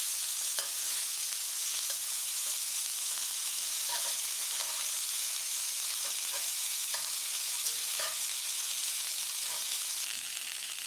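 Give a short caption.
Flour-coated chicken strips frying in hot oil in a metal frying pan, sizzling, with light clicks of metal tongs as the strips are laid in and moved.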